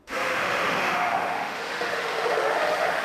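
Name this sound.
immersion blender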